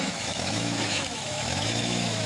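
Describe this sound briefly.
Engines of off-road trial buggies revving up and down over and over as they are driven hard over obstacles.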